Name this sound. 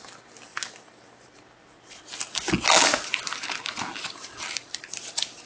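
plastic packaging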